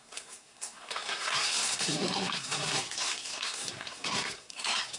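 Sliced almonds poured from a plastic container, falling in many quick clicks and rattles onto the bottom of a metal bundt pan.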